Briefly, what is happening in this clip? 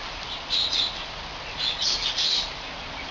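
A young puppy yipping and growling in play, with short scratchy sounds as it pounces on and tugs at a twig broom.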